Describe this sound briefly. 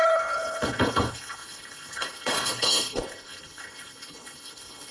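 Metal kitchenware struck.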